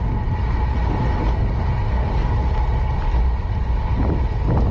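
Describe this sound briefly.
Bicycle rolling along a paved path, heard as steady wind buffeting on the bike-mounted microphone and low tyre rumble, under a constant high hum. A few sharp clicks and rattles come from bumps in the path.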